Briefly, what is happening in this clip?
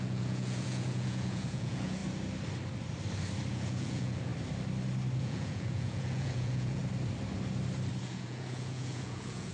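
Lifeboat running at sea: a steady low engine drone over the wash of waves and wind noise.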